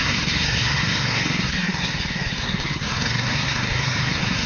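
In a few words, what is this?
tiller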